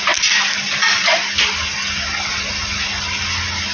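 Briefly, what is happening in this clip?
Sheep feeding from a bowl of dry fodder.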